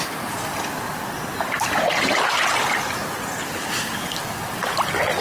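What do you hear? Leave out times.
Canoe paddling: a single-blade paddle dipping and pulling through calm lake water, with splashes and drips.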